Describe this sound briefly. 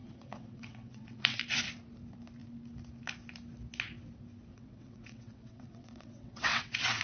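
A hand grabbing, squeezing and dropping crushed slate pencil powder, giving short gritty crunches as the small chunks grind.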